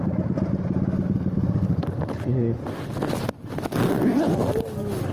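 Dirt bike engine idling with a fast, even pulse, under a few brief words of men's voices. About two and a half seconds in, a rushing, rubbing noise lasting about two seconds drowns it out.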